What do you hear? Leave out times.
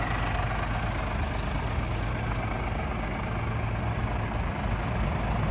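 Scania R450's 13-litre straight-six diesel idling steadily.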